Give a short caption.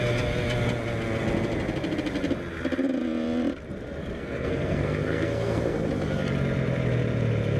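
Yamaha YZ85 two-stroke single-cylinder dirt bike engine running under way at speed, its note rising and falling with the throttle.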